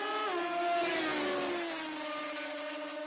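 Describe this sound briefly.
Drag-racing engines: a naturally aspirated rotary-engined Toyota Starlet and a piston-engined rival revving at the starting line.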